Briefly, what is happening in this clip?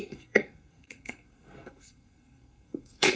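A woman laughing.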